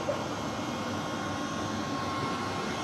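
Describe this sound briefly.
Steady industrial machinery noise.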